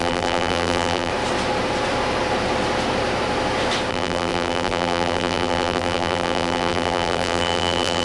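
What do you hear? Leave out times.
Inside a New Flyer D40LF city bus, its Cummins ISL inline-six diesel idling with a steady hum.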